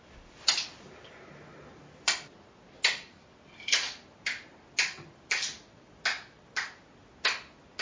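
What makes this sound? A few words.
clicks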